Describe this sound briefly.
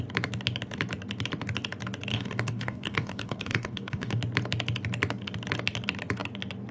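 Fast, continuous typing on a Typ65+ prototype custom mechanical keyboard fitted with OP Black switches on MP68 springs, an FR4 plate, gasket and top mount, and GMK keycaps. The keystrokes come as a dense stream of clacks.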